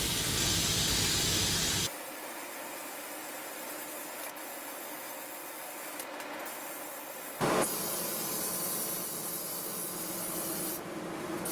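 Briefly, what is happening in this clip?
Metal parts clinking and being handled on a wooden workbench.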